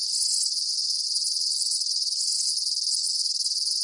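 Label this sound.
insects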